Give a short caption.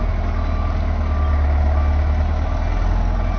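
Diesel engine of an old Caterpillar wheel loader running steadily under work.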